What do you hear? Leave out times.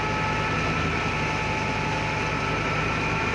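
Tractor-driven wheat thresher running steadily while wheat sheaves are fed into it: a loud, unbroken machine drone with a constant whine over the tractor engine's low hum.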